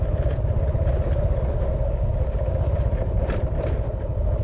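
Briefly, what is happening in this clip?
Vehicle engine running steadily at cruising speed, with wind and road noise.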